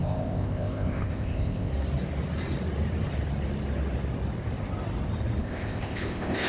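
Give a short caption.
City street traffic: vehicles passing in a continuous wash of road noise.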